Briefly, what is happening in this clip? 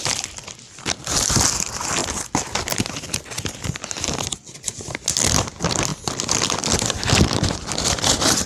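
Packaging being crinkled, crumpled and torn open close to the microphone.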